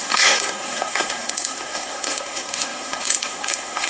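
Socket ratchet turning a 10 mm bolt out, its pawl clicking in quick short runs, with one sharper metallic click about half a second in.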